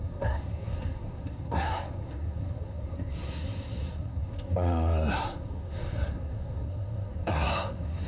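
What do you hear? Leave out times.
A man breathing close to the microphone.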